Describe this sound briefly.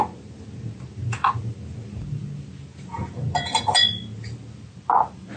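Glass beakers and lab glassware being handled and set down on a table: a handful of separate faint knocks and clinks, one of them ringing briefly like struck glass.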